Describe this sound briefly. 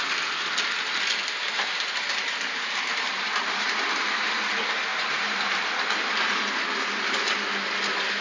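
Model train running on layout track: a steady metallic clatter of wheels rolling over the rails, dotted with many small sharp clicks at the rail joints.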